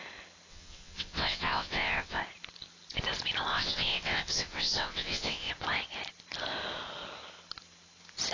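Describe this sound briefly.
A person whispering, in short phrases with brief pauses between them, with a faint steady low hum underneath.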